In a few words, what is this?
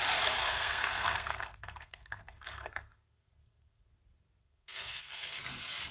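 beads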